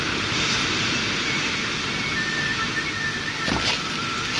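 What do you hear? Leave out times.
Steady outdoor background noise, like a hiss.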